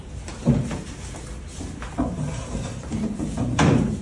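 Handling noise: a few dull knocks and shuffles as a person walks up to a small lectern table and sets papers and a phone down on it, the loudest knock about three and a half seconds in.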